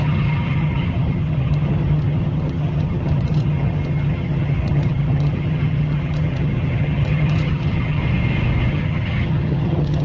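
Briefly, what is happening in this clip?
Taiwan High Speed Rail 700T train running at speed, heard inside the passenger cabin.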